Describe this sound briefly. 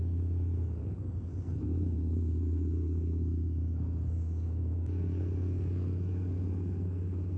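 Harley-Davidson V-Rod's 1250cc liquid-cooled V-twin running steadily under way at road speed.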